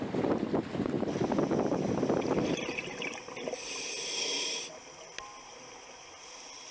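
Wind buffeting the microphone over the sea from a boat, which cuts off about three seconds in to a much quieter underwater recording with a hiss lasting about a second and a single sharp click.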